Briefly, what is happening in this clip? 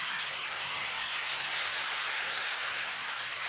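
Gentle sea waves washing onto a sandy beach, a steady soft surf hiss.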